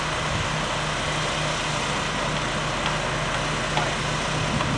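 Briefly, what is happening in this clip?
A steady engine-like hum over a constant hiss.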